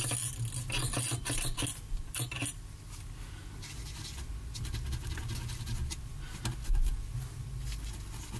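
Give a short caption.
Handling noise on a workbench.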